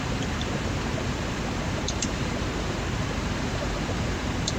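Computer mouse button clicking in near silence: two pairs of quick clicks, one about two seconds in and one near the end, as the catalogue pages are turned.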